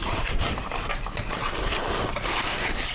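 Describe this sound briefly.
Hands handling cardboard packaging and a cable: an irregular run of short scrapes, rubs and light taps.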